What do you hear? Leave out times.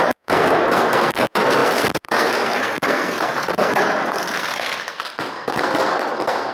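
Fireworks going off at close range: a dense, continuous rattle of rapid pops.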